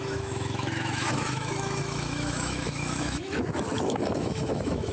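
Vehicle engine running steadily while driving along a broken, potholed road. About three and a half seconds in, the sound turns rough and uneven.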